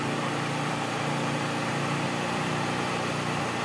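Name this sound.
car engine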